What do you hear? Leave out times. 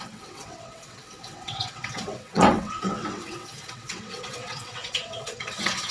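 Pakoda fritters deep-frying in hot oil in a kadai, sizzling with many small pops and crackles as a metal slotted ladle stirs and turns them.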